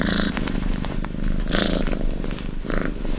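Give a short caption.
Domestic cat purring close up.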